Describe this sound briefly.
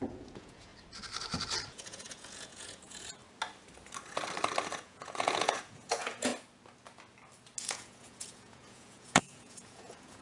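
A rag rubbing and wiping over the front strut and drop link.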